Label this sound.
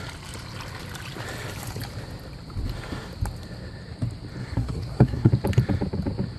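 pouring water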